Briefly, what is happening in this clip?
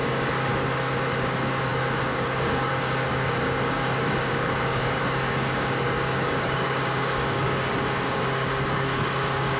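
Motorcycle engine running steadily at cruising speed over a continuous rush of riding noise.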